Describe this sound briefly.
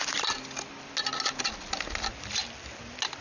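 Camp gear being handled: a string of sharp, irregular clicks and knocks from fitting together a folding camp table's aluminium legs and setting up the table.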